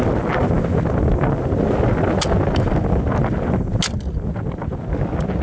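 Sharp cracks and snaps of a model Oldsmobile car breaking under a high heel, the loudest about two and three and a half seconds in. Steady wind noise on the microphone runs underneath.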